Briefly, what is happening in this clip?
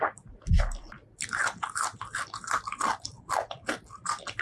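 Close-miked eating: wet chewing and crisp crunching, bite after bite, of rice with sambal terasi and raw lalapan vegetables such as cucumber.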